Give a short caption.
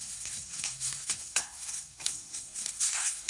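Metal spatula stirring and scraping moringa leaves as they roast in a stainless steel pan, in quick, irregular scraping strokes with the rustle and sizzle of the leaves on the hot metal.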